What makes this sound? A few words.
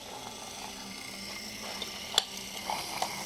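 toy train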